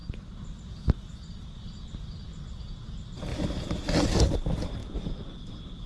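Insects chirring steadily at dusk, with faint regular chirps pulsing above the drone. About a second in there is a single sharp click. From about three and a half to five seconds a louder burst of rustling and handling noise comes as the camera is moved through brush.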